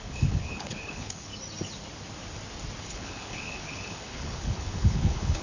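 Wind gusting over the microphone while the nylon canopy of a 35-foot military surplus parachute rustles as it catches the air, with low rumbling gusts about half a second in and again near the end. A bird calls twice, each time a quick run of three chirps.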